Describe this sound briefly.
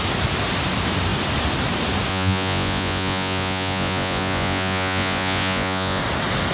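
Man-made waterfall spilling over artificial rockwork into a pond: a steady rush of falling water.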